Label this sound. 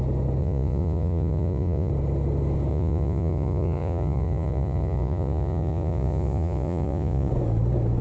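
vehicle engine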